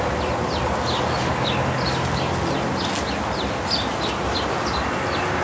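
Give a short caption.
Small birds chirping over and over in short, high notes against a steady outdoor hiss.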